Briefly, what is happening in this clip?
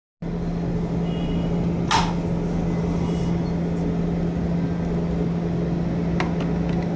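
Battery sound module of a diecast Rolls-Royce Dawn scale model playing its horn through a small speaker: several short beeps in pairs.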